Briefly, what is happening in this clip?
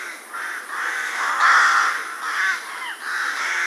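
A group of rooks cawing, many calls overlapping: a croak like a carrion crow's but softer, less aggressive and higher.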